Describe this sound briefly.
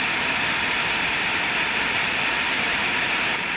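Underground cave stream rushing over waterfalls and cascades: a steady, loud rush of white water with no break.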